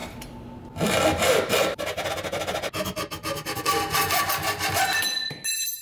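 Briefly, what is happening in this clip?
Hand hacksaw cutting through thick aluminium plate, about 3/16 inch, in repeated back-and-forth strokes.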